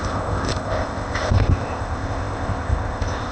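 Glove box damper in a car dash being squeezed with pliers and worked off its mounting pin: a faint click, then two sharp plastic clicks close together about a second in, over a steady low hum.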